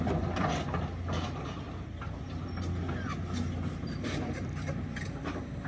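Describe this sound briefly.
Volvo tracked excavator's diesel engine running steadily with the hydraulics working. Several bursts of clattering knocks as bucket loads of dirt and debris drop into a metal dump trailer.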